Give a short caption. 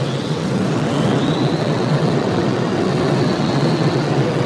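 Light modified pulling tractor with several supercharged piston engines idling steadily.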